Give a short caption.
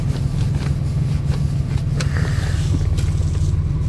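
1990 Chevy pickup's engine idling steadily, which the owner says runs a little rough with a miss, heard from inside the cab. Over it come small clicks and scrapes of screws going into the steering column's plastic switch block.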